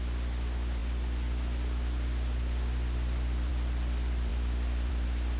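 Steady low hum with several even tones held unchanged, like a motor or engine running at a constant speed.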